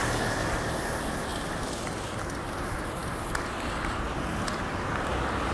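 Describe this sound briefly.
Street traffic: a car accelerating past.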